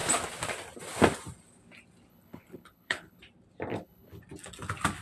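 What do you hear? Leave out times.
Plastic bag crinkling as bok choy is pulled out.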